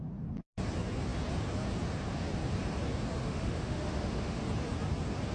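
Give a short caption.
Storm noise.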